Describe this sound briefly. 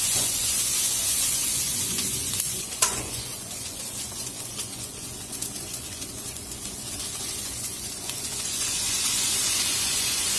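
Stir-fry of beef, chicken, carrot and instant noodles sizzling in a frying pan as it is turned with tongs, with broccoli stirred in later.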